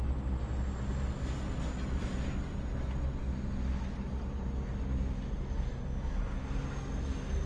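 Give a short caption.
Heavy diesel engine idling steadily.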